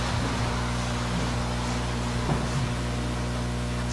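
Steady electrical hum and hiss from a church sound system, with a few faint bumps as a microphone stand is moved.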